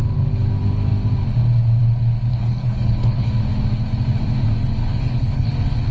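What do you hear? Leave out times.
Chevrolet C7 Corvette Grand Sport's 6.2-litre LT1 V8 accelerating hard on track, heard from inside the cabin over a steady deep drone of exhaust and road noise.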